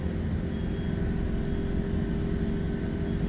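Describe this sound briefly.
Steady low engine drone from a distant motor, unchanging, with a few faint high chirps over it.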